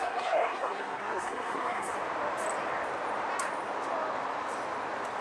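Indistinct voices of small children and an adult in the background, over steady outdoor noise, with scattered light clicks.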